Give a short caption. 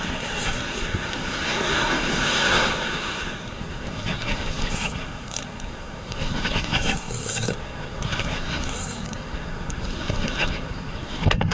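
Spinning reel being cranked steadily, winding in line against a hooked bluefish, over the wash of surf and wind.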